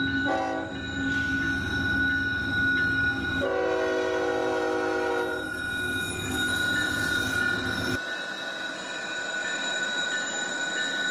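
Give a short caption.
A GE ES44AC diesel locomotive's air horn sounds a series of long and short blasts, warning for a road crossing.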